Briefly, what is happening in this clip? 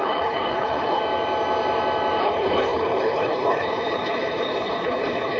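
Model Class 59 locomotive's DCC sound decoder playing a recorded EMD 16-645 two-stroke diesel, through the model's small speaker. It idles steadily.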